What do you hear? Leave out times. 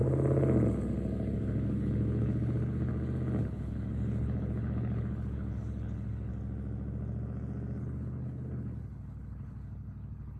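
2011 GMC Sierra's 5.3-litre V8, fitted with long-tube headers, no catalytic converters and a Magnaflow bullet muffler, running under way.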